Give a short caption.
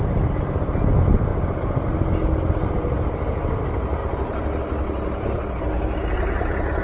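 Semi-truck's diesel engine running at idle, a steady low rumble.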